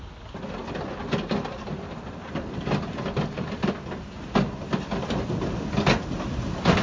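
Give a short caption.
Heavy earthmoving machinery working.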